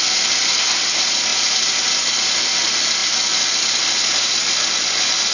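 Forge air blower running steadily: an even rush of air over a low motor hum.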